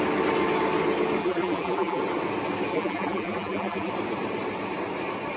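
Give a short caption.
High-speed napkin paper folding machine running.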